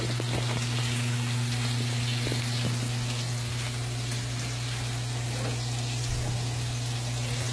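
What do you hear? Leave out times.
Green beans and zucchini sizzling in olive oil in a frying pan.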